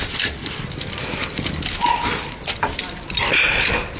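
Two dogs playing on paving slabs: scattered clicks and scuffs of their paws and claws as they scramble and trot.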